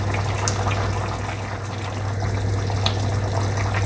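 Chicken curry gravy simmering in a clay pot, faint bubbling with scattered small pops, over a steady low hum.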